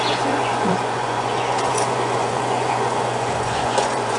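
Induction cooktop running under a stainless steel pot, giving a steady hum with fan noise. There is a click at the start, and a light spoon knock in the pot near the end as stirring begins.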